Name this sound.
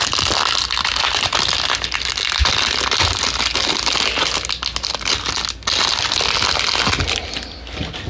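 card pack wrapper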